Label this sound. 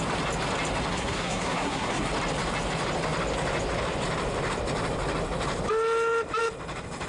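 steam whistle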